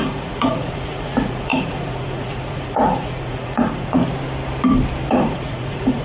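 A spoon stirring tofu pieces in sauce in a frying pan, knocking sharply and irregularly against the pan about a dozen times.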